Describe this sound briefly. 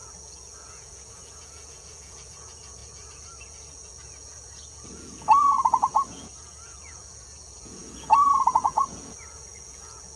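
Zebra dove (perkutut) singing.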